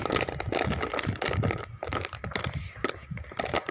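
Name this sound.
crayons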